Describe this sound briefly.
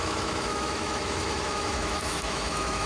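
Remote-controlled hydraulic model wheel loader running with a steady engine drone as it reverses, towing a stuck loader on a chain.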